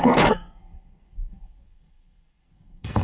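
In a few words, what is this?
shotgun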